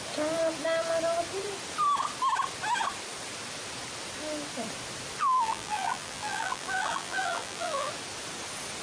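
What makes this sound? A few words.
monkey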